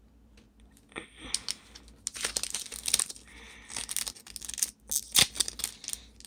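Foil wrapper of a Pokémon card booster pack crinkling in the hands, starting about half a second in and going on in quick, irregular crackles.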